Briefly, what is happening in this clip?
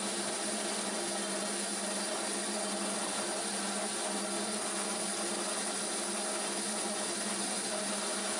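Small electric pellet mill running steadily as feed mash is fed into it and pressed into pellets.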